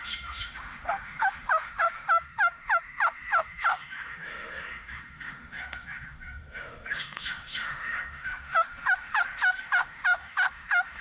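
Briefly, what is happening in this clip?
Wild turkey yelping.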